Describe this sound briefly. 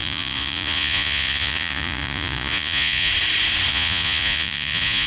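Yamaha GP1200R personal watercraft's two-stroke three-cylinder engine running under way, its pitch rising and falling several times with the throttle, over a steady rushing noise.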